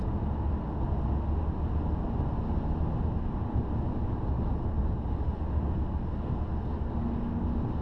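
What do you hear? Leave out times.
Steady road and engine noise of a car cruising at motorway speed, heard from inside the cabin.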